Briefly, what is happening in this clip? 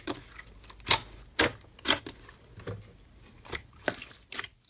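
Hands pressing and kneading clear slime, its trapped air popping in a quick run of sharp clicks.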